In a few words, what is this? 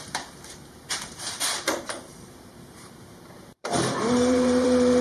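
thickness planer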